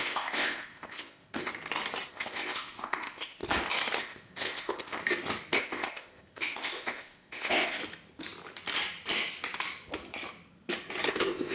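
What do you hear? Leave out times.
Tin-plate toy car crumpling and crackling under heavy lug-soled boots, a steady run of sharp metallic crunches mixed with clinks of loose small metal parts.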